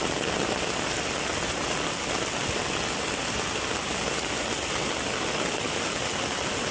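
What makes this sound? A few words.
rain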